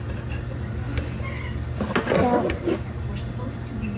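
Duct tape being pulled or peeled apart: one short, loud rip with a squealing tone about halfway through, lasting under a second.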